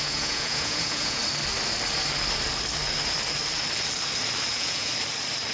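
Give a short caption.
A long wall of small plastic dominoes toppling in a continuous chain, a steady dense clatter of thousands of pieces tumbling onto a hard floor.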